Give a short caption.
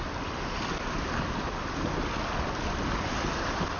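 Strong wind buffeting the microphone, with choppy river water splashing against a kayak, a steady rushing noise.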